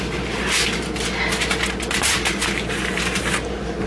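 Foil-covered disposable aluminium baking pan set down on a glass-top stove: light clicks and rustling, with one sharp tap about two seconds in.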